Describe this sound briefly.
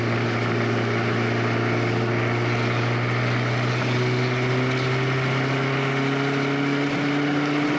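Vehicle engine running on the move under a steady rush of wind and road noise.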